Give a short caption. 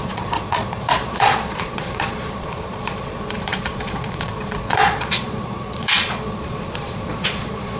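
Small screwdriver undoing the screws of a laptop's hard-drive bracket: irregular sharp clicks and light scrapes of the bit on the metal screws and bracket, a few louder clicks among them.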